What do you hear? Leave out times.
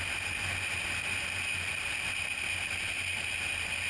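Car cruising at highway speed: steady road and wind noise, an even rush with a low hum underneath.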